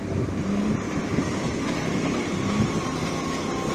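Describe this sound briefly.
Motorcycle engine running as it rides through city streets, heard from the pillion seat, with steady engine and road noise.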